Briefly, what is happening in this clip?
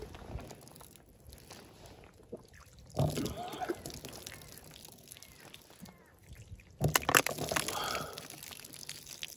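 Water poured from a plastic bottle over raw chicken wings in a foam tray, splashing and dripping, with small handling noises.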